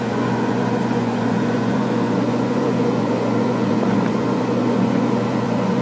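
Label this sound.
hum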